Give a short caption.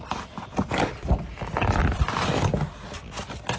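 Pages of a picture book being turned by hand: paper rustling and sliding.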